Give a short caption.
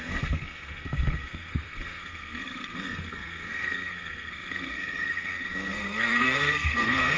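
Motocross bike engine under hard riding, its pitch rising and falling again and again as the throttle opens and closes, with low thumps from the bumpy track.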